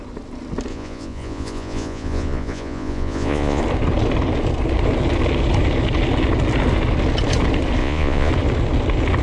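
Mountain bike riding along a farm track: steady tyre noise with scattered clicks and rattles from the bike, getting much louder about three and a half seconds in as it rolls onto a loose gravel track.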